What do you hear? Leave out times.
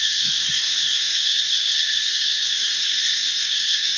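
A steady, unbroken chorus of insects: a high, shrill drone that holds an even level throughout.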